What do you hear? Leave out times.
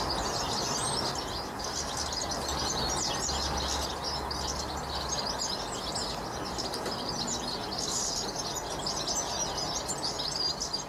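A flock of European goldfinches twittering, with many quick high chirps overlapping continuously over a steady hiss of rain.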